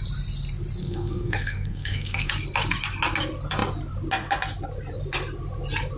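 Steel spoon stirring hot oil and asafoetida in a small steel bowl: soft at first, then scrapes and sharp clinks of metal on metal, getting louder and more frequent in the second half, with a quick run of taps near the end.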